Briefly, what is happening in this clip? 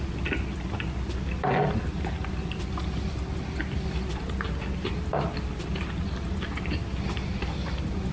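A person chewing and eating with a fork, with a few sharp clicks of the fork against the plate.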